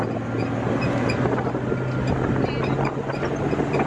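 Open-sided safari truck driving along, with a steady engine drone, the body and seats rattling, and wind buffeting the microphone.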